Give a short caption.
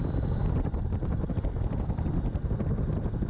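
A CH-47F Chinook's rotors and engines running loud and steady, heard from inside the cabin at the open floor hatch, with a rush of wind.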